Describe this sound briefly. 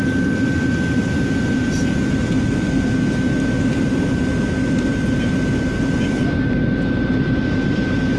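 Steady cabin noise inside a Boeing 737-700 in flight: the rush of air and the drone of its CFM56-7B turbofan engines, with a thin, steady high whine on top.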